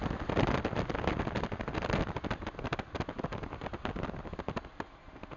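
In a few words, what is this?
microphone crackle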